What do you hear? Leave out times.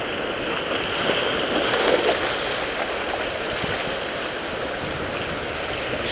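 Steady rushing outdoor noise of wind and waterfront surf, picked up by a shoulder-mounted action camera's microphone.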